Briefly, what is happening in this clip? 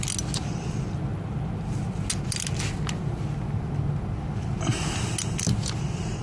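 Hand tools clicking and clinking against metal in short, scattered bursts as a ratchet and deep socket work at the glow plugs of a Sprinter's diesel engine, over a steady low hum.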